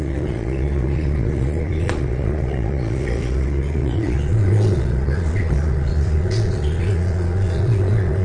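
Kubota mini excavator's diesel engine running steadily with a low hum, getting a little louder about halfway through.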